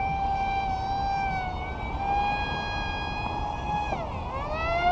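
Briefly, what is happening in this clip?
XK A180 F-22 RC plane's electric motor and Gemfan Hurricane 3018 two-blade propeller whining in flight, the pitch rising and falling with throttle.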